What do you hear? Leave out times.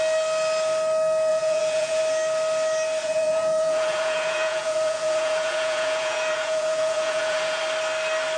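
Datron high-speed CNC milling machine cutting an aluminium block with a small end mill: a steady high spindle whine over a hiss of cutting.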